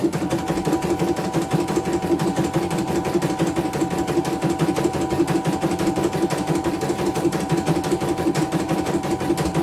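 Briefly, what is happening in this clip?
Computerized household embroidery machine stitching.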